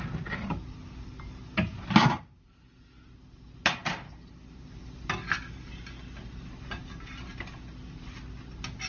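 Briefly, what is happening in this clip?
Metal cooking utensils clattering, knocking and scraping against a pan and dishes on the stove, in irregular bursts over a steady low hum.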